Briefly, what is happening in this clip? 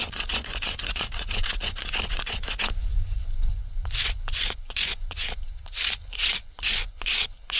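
A wooden bow-drill spindle being ground against a rock to shape it.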